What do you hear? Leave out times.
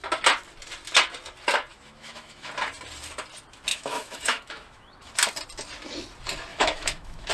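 Irregular metallic clinks and knocks of camping gear being handled.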